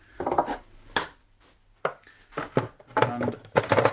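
Hard plastic canister-filter parts being handled and set in place: a string of irregular knocks and clatters, several close together in the second half.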